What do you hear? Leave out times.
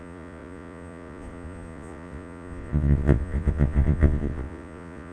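Quick run of about a dozen keystrokes on a computer keyboard, typing a web address, over a steady electrical hum.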